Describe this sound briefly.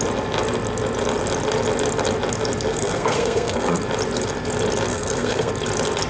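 Freshly pressed apple juice running in a thin stream from a cider press's drip-tray spout and splashing into the juice already collected in a plastic bin: a steady trickle with occasional drips.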